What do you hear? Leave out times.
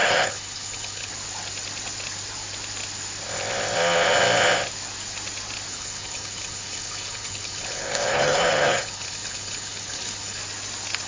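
A dog snoring.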